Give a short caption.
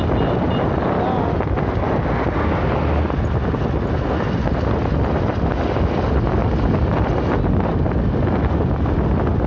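Wind buffeting a phone's microphone on a moving motorcycle, a steady rushing noise with a low rumble of the ride underneath.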